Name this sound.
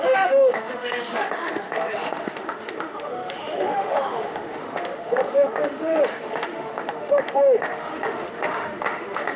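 cricket bat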